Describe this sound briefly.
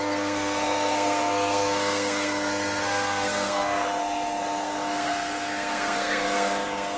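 Corded electric hair clippers buzzing steadily as they shave hair off a man's head.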